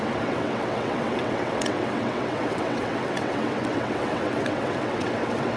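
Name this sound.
screwdriver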